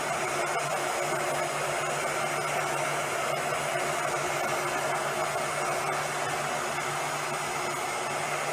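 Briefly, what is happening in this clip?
Heat gun blowing steadily on a drum shell's veneer to soften the glue.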